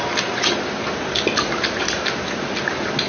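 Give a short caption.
Close-up eating sounds.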